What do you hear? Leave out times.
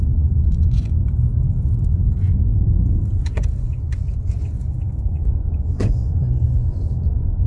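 Steady low road and engine rumble inside a moving car's cabin.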